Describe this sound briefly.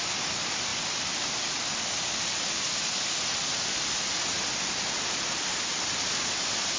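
Waterfall pouring down a rock face into a pool: a steady, hissing rush of falling water.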